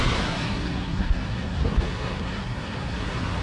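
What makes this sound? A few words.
ocean waves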